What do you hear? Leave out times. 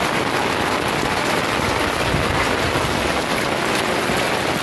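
Heavy rain falling steadily on a wet asphalt lane.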